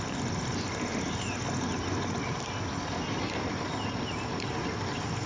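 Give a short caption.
Outdoor background with a steady low rumble, under faint, very high thin calls of cedar waxwings and scattered short, falling chirps.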